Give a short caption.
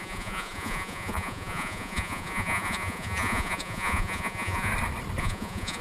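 Wind buffeting the microphone over water sloshing against a small boat's hull, with a couple of sharp clicks.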